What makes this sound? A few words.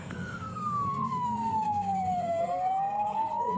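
siren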